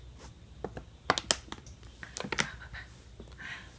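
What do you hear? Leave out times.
Thin plastic water bottle crackling and clicking as a baby grips and squeezes it.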